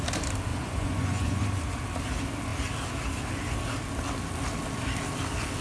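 Wooden spoon stirring a bubbling butter-and-flour gravy base in a nonstick pan, with faint scraping and sizzling from about two and a half seconds in, over a steady low hum.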